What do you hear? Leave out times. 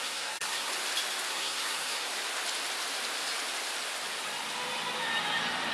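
Heavy downpour: steady rain falling on rooftops and pattering on surfaces.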